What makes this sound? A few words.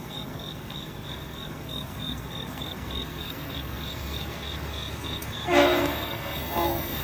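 train horn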